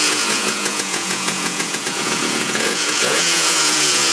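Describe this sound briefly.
1974 Yamaha DT250 enduro's single-cylinder two-stroke engine running steadily.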